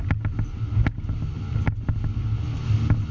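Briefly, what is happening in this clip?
Outboard engines of a Mako 261 center-console boat running steadily at speed, a constant low drone. Frequent short knocks as the hull slaps through the chop, over a rush of wind and spray.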